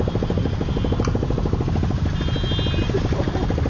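Motorcycle engine idling with a fast, even pulse while stopped in traffic.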